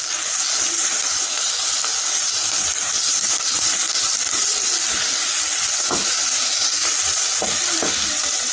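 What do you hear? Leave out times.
Diced shallots sizzling gently in fat in a stainless steel pot, at the sweating stage before they turn colour. A wooden spatula stirs them, scraping and knocking against the pot now and then.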